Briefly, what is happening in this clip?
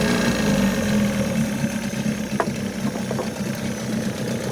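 Suzuki 30 hp outboard motor running at a steady idle after a cold start.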